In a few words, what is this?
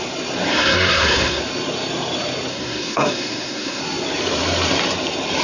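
robot arm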